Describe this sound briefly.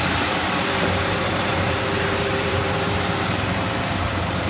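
Diesel engine of a 100 hp rubber-tracked crawler tractor running steadily under load as it pulls a rotary tiller through flooded mud, with a steady whine over the engine noise.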